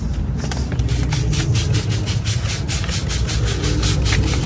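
Quick rubbing and scraping of hands on a vinyl stripe decal and its paper backing against a truck's cab door, a fast even run of scratchy strokes, about six a second.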